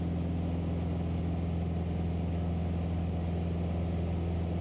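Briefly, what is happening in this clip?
Light single-engine airplane's engine and propeller running steadily in flight, heard from inside the cabin as a loud, even, low drone.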